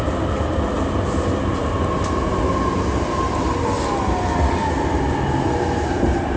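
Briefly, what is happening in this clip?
JR East E233-3000 series electric train running, heard on board: steady wheel and rail rumble with traction motor and inverter whine. The whine slowly falls in pitch as the train slows.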